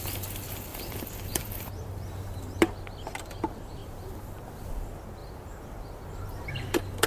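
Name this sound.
rice cooker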